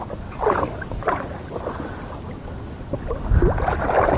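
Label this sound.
fish splashing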